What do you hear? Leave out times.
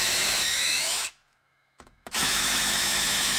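DeWalt XR 20V cordless quarter-inch impact driver hammering long screws out of a log.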